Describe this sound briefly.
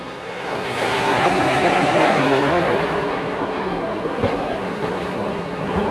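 Sea surf.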